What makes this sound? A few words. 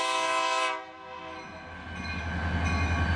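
locomotive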